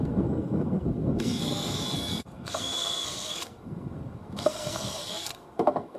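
Cordless drill boring pilot holes through a softwood board: three short runs of the motor's steady whine, each about a second long. A short knock follows near the end.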